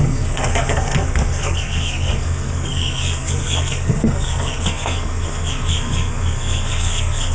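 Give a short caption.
Chickens peeping without pause in many quick, falling chirps, over a steady low hum. A few brief knocks stand out.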